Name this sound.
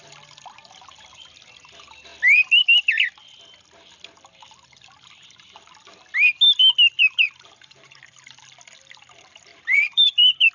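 thrush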